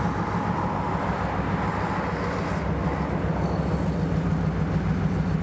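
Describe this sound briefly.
Soviet-built M62 diesel locomotive's two-stroke V12 diesel engine running steadily with a deep, evenly pulsing throb as the locomotive moves slowly at low power.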